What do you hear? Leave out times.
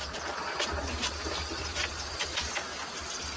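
Split bamboo strips and poles knocking and clattering as they are handled and woven into a wall.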